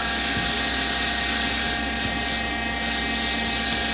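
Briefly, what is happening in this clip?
Milling machine spindle running steadily with a low hum and a steady whine while drilling holes in an aluminium plate clamped in its vise.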